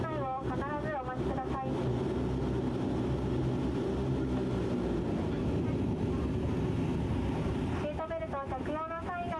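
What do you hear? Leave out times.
Cabin sound of a DHC-8 Q400's Pratt & Whitney PW150A turboprops running at taxi power: a steady drone made of several tones.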